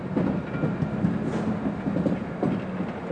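Electric locomotive rolling slowly past, its wheels knocking irregularly over rail joints and points, over a steady low hum from the locomotive.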